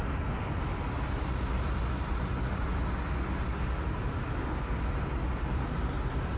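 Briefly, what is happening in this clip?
Steady road and engine noise inside a car's cabin while cruising on a highway at about 50 mph, deepest in the low end.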